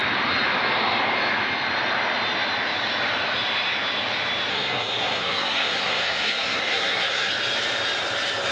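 Boeing 747's four turbofan engines running at approach power as the jumbo jet passes low overhead on final approach with gear down: a steady jet roar with a faint whine, dropping slightly in pitch in the second half as it goes by.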